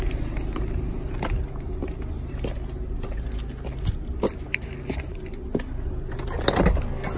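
Footsteps with small clicks and rustles of handling, over a low steady rumble.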